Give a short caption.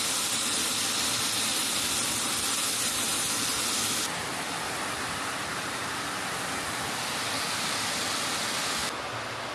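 Pork skewers sizzling in a hot flat frying pan: a steady, dense hiss.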